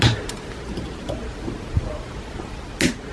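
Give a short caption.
A few sharp metal clicks, about four in all, the third a brief rattle of several, as a pointed tool works inside the burner head of an old gasoline blowtorch.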